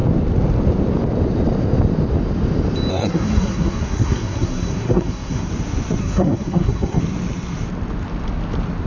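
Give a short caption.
Wind rushing over the microphone of a bike-mounted camera while riding, a loud, steady low rumble that rises and falls a little with the ride.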